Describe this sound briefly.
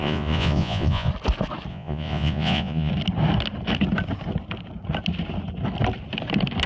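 Close clicking and rattling of plastic parts and wiring being handled.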